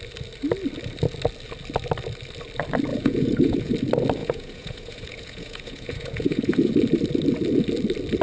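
Scuba diver's exhaled bubbles gurgling from the regulator, heard underwater: one burst of breath about two and a half seconds in and a longer one from past the middle to the end, with faint clicks between.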